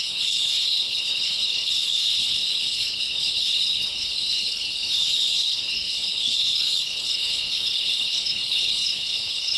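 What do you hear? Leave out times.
Steady chorus of chirping insects: a continuous high-pitched trill that hardly changes.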